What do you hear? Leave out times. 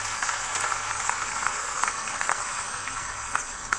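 Crowd noise: indistinct voices with many scattered claps or clicks.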